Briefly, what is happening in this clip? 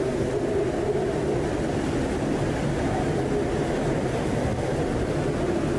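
Hurricane-force wind and driving rain blowing steadily, with a wavering howl drifting slowly up and down in pitch through the rush.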